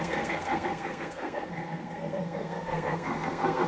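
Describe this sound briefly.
Märklin gauge 1 model trains running on garden railway track: a steady mechanical whine from the electric drive and running gear, with several lines gliding up and down in pitch as the speed changes.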